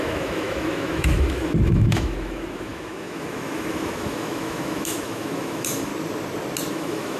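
Handling noise from a phone camera being moved and set in place: a few dull thumps and rubbing about a second in, then a few faint ticks, over a steady low room hum.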